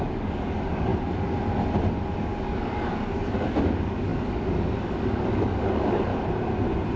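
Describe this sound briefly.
Sanyo 5030 series electric train running along the line, heard on board: a steady rumble of wheels on rail with repeated clicks over rail joints and a faint whine from its Fuji Electric VVVF-IGBT traction inverter and motors.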